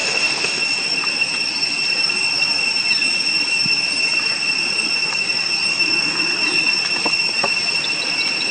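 Steady, high-pitched insect drone holding one unbroken tone, with a few faint ticks near the end.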